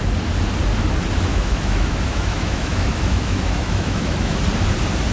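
Churning propeller wash rushing along a ferry's hull: a steady rush of water over a constant low rumble.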